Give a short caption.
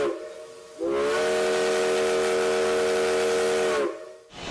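Steam locomotive chime whistle blown in several long blasts, a steady chord over hissing steam: a short blast.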